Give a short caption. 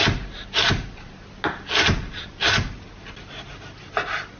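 Chef's knife slicing garlic cloves on a wooden cutting board.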